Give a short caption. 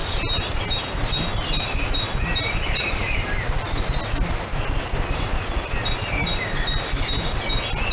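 Several birds singing in a dawn chorus.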